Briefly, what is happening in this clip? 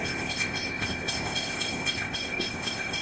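K class 2-8-0 steam locomotive K183 working along the line.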